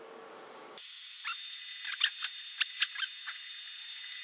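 A computer keyboard being typed on: a quick, irregular run of about a dozen sharp key clicks, starting about one and a half seconds in. Before that, a faint steady hum cuts off suddenly about a second in.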